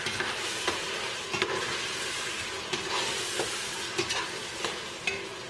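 Lamb pieces sizzling as they fry with spices in a stainless steel pot over high heat, the sizzle easing a little toward the end. A metal spoon stirring them clicks and scrapes against the pot at irregular moments.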